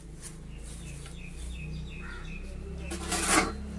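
Paddy straw being packed into a mushroom bag filling machine's cylinder, with a loud scraping rustle about three and a half seconds in as the press rod is pushed down into the straw. A low steady rumble runs underneath.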